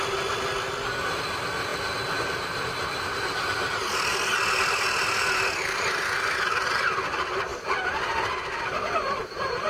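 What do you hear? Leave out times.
Onboard sound of a radio-controlled truck's electric motor and gears whining steadily as it drives over rough ground.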